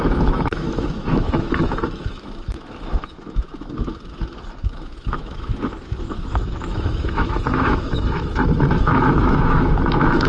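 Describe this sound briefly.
Mountain bike riding down a rough dirt and rock trail: tyres crunching over the ground, the bike rattling and knocking over bumps in quick irregular hits, with wind rumbling on the microphone.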